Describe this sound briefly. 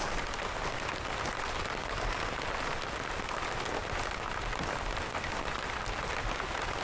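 Light rain pattering steadily on an umbrella: a dense, even patter of many small drops.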